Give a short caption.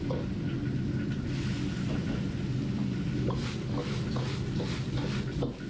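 Metal wok ladle stirring and scraping red rice-wine lees frying in a wok, the sauce sizzling, with scattered clinks of the ladle against the wok over a steady low hum.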